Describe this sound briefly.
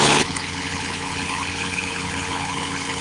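Small farm tractors' diesel engines running under load as they pull log-laden trailers up a steep dirt track.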